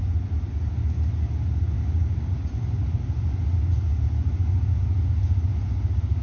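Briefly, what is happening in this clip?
Diesel locomotive GEA 4538 running with a steady, deep rumble.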